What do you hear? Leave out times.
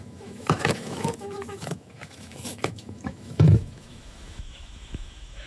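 Scattered clicks and knocks from handling a ceramic mug of hot chocolate and its spoon.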